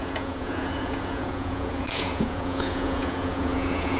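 Steady low hum in a small room, with a few faint light clicks and one short swish about two seconds in: small handling noises as the oil dipstick is backed out and read.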